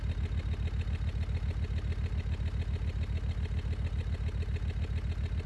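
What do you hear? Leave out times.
Exhaust of a Land Rover Discovery 2 Td5 five-cylinder turbodiesel idling, heard at the tailpipe as a steady, loud low beat. The engine is below operating temperature, the state in which it shows a temporary misfire that the owner suspects is an ECU-controlled fuel cut or cold-engine protection.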